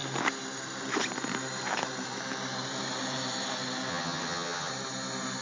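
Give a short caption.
Scratch-built tricopter's three electric motors and propellers buzzing in flight, several pitched whines drifting up and down as it holds its hover.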